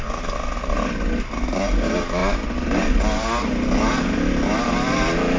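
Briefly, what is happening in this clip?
Dirt bike engine revving up and down continuously as it is ridden along a rough trail.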